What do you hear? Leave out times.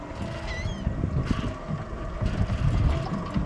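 Wind gusting on the microphone aboard a boat, an uneven low rumble with a faint steady hum underneath.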